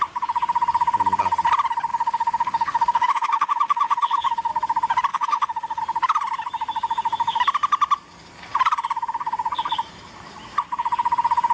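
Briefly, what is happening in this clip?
Takur bukit barbet calling: a loud, fast run of repeated notes on one steady pitch, going on in long trains broken by several short pauses, with a few higher notes over it.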